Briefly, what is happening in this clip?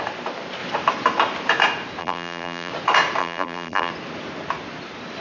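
Irregular light clicks and taps of a spin-on oil filter being threaded by hand onto a zero-turn mower engine's filter mount.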